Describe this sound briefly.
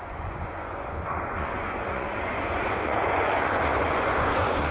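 Embraer E195 jet just after touchdown, its two GE CF34-10E turbofans running on the landing roll.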